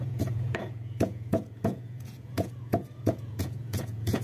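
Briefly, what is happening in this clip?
Stone pestle pounding garlic cloves and salt in a stone mortar (ulekan and cobek).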